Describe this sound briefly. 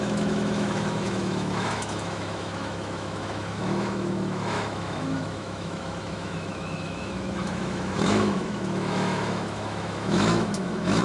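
Car engine running at low speed.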